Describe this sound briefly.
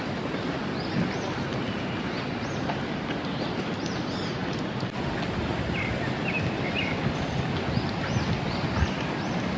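Steady rain falling.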